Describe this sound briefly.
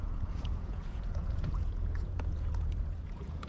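Wind rumbling on the microphone over choppy open water, with scattered faint clicks and ticks.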